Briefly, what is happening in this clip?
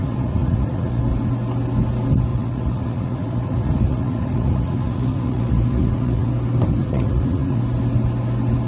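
Rotary drum cheese grater shredding a block of cheddar, with irregular scraping and small clicks and knocks, over a steady low hum throughout.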